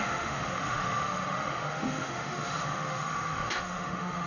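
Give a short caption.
Daewoo Solar 130 wheeled excavator's diesel engine running steadily while it digs wet sand.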